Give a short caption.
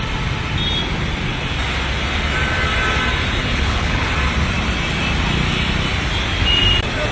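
Road traffic on flooded city streets.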